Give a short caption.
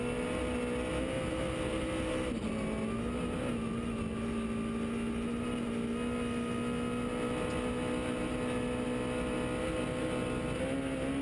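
Suzuki S1600 rally car's 1.6-litre engine running hard at high revs, heard from inside the cabin, its pitch dipping briefly and climbing again a few times as the car is driven flat out through a special stage.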